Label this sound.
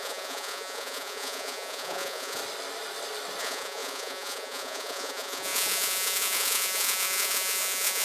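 machinery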